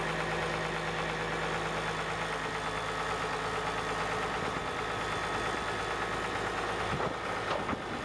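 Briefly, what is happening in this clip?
International DT466 7.6-litre inline-six diesel engine of a 1978 International F2554 dump truck idling steadily.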